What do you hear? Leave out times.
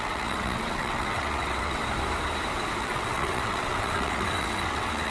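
Scania 114 380 truck's six-cylinder diesel engine idling steadily.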